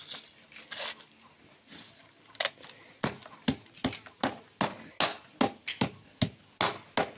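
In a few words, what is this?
brick mould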